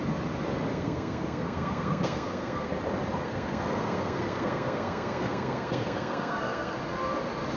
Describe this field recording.
standing on the bridge overlooking the train tracks of the düsseldorf airport train station